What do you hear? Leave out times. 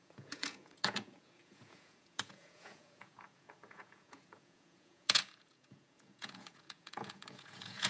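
Irregular light clicks and taps of small plastic toy figures and pieces being handled on a hard surface, coming in small clusters with gaps between.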